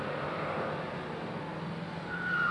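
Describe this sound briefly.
Engines of a pack of small saloon race cars revving as they race through a bend, with tyres squealing.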